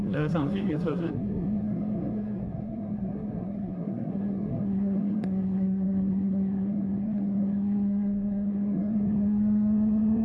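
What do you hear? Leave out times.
Yamaha MT-10's crossplane inline-four engine under way. Its note falls as the bike slows.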